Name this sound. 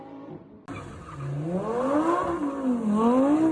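sports car engine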